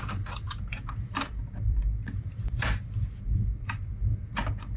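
Small irregular clicks and taps of a metal tool prying at the plastic case of a 1994 Epson Action Note laptop, with sharper clicks about two and a half seconds in and again near the end.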